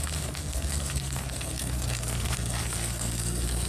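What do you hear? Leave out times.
Duck eggs frying in a wok, sizzling, while chopsticks scrape and tap against the pan in many short clicks as they are stirred.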